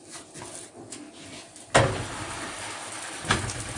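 A round of mkhamar dough set down in a hot frying pan: a soft thud about two seconds in, then a steady faint hiss as it starts to cook.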